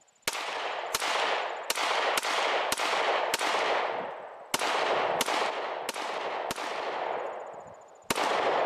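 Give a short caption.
Smith & Wesson M&P pistol in 9 mm Luger firing about eighteen shots.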